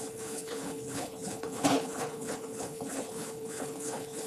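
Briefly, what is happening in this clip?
Wooden spatula scraping and stirring a thick maida-and-sugar-syrup barfi mixture around a steel kadai, in quick irregular strokes with a few sharper knocks against the pan. A steady hum runs underneath.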